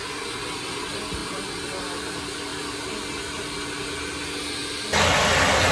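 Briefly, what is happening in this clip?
Handheld hair dryer blowing steadily, with a faint motor hum.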